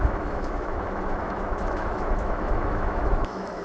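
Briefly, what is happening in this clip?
Wind rushing over the camera microphone and the fat tyres of a Super73 e-bike rolling at speed.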